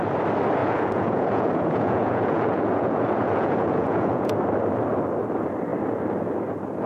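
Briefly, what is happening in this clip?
Jet airliner engine noise.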